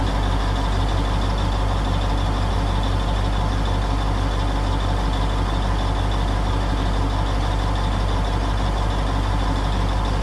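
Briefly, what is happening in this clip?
Diesel engine of a yellow earthmoving machine, heard close on board, running steadily at a constant speed with a deep hum.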